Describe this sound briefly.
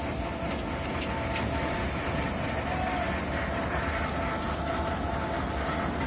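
Wirtgen W 100 H cold milling machine at work milling the asphalt road surface: its diesel engine and cutting drum make a steady, loud mechanical drone with a steady whine over it.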